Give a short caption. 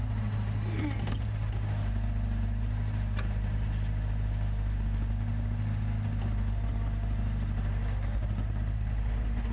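A hydraulic excavator's diesel engine running steadily, a constant low hum heard from inside the operator's cab while the boom and bucket are worked.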